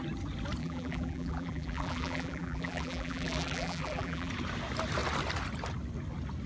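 Shallow sea water splashing and sloshing as a person wades through it, the splashing heaviest in the middle of the stretch, over a steady low rumble.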